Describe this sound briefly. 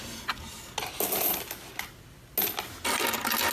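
Loose pennies clinking and sliding against each other on a wooden tabletop as a roll is spilled out and spread by hand. The clinking comes in three bursts.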